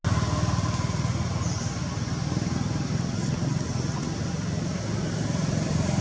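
Steady low motor rumble, getting louder near the end; the sound drops out completely for about half a second just after the start.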